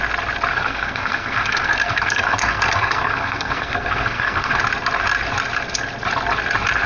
Sound effects > Natural elements and explosions
Water swirling with bunch of clattering.